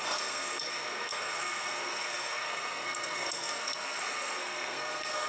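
A handful of light metallic clicks from a wrench on the drawbar nut atop a Bridgeport milling machine's spindle as the drawbar is loosened, over a steady background hum.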